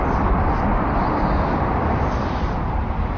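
Steady, low outdoor background noise, with a few faint short sounds on top and no clear single source.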